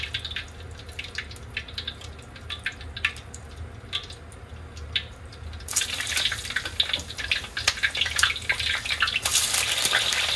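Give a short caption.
Hot oil in a wok, crackling with scattered pops.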